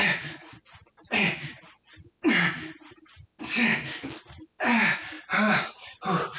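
A man grunting and breathing out hard in time with fast squat repetitions, about one effortful grunt a second, each falling in pitch.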